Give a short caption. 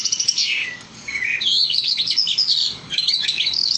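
A caged songbird singing long runs of rapid chirping, warbling phrases, with short pauses between bursts.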